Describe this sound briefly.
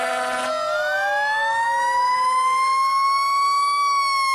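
Several fire-truck sirens wailing at once as fire apparatus drive past, their pitches overlapping in slow rises and long falling glides.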